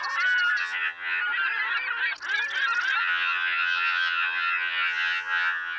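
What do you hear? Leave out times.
A flock of birds calling all at once.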